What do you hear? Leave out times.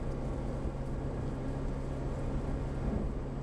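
Steady in-car driving noise: an engine hum with tyre and road noise, heard inside the car's cabin while moving along a highway.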